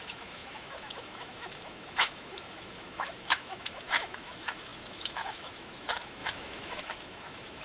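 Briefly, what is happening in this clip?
Young Cardigan Welsh Corgi puppies lapping and smacking at food in a shared feeding bowl, at their first meal: irregular wet clicks and smacks, a few louder than the rest.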